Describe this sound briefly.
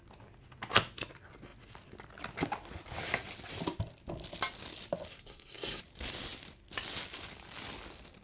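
Cardboard box and packaging being handled as a stainless-steel water bottle is slid out of its box: rustling and scraping.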